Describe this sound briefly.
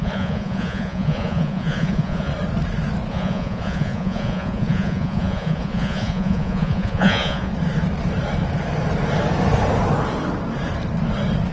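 Bicycle climbing a steep hill, heard through a bike-mounted camera's microphone: a steady low rumble of tyres on tarmac and wind.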